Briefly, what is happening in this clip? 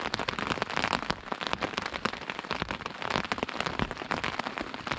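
Rain pattering on an MSR Elixir 1 tent's fly sheet, with single heavy drops ticking now and then.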